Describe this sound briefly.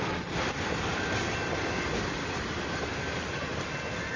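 Freight train tank cars rolling past close by: a steady rumble of steel wheels on the rails, broken by irregular clacks as wheels cross rail joints.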